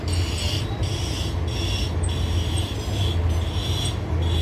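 A large bus engine running at idle, a steady low rumble. Over it a higher hissing sound pulses on and off about twice a second.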